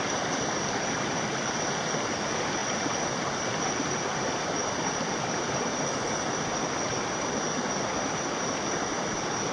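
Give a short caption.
Shallow rainforest stream running over stones: a steady, even rushing, with a steady high-pitched whine above it throughout.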